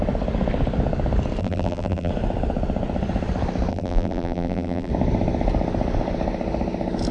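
An engine running steadily close by, a low, even pulsing drone. A couple of brief sharp clicks sound near the end.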